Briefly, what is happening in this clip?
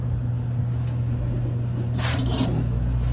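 Spring-loaded desoldering pump snapping as it is triggered while the pins of a CRT TV's vertical IC are desoldered.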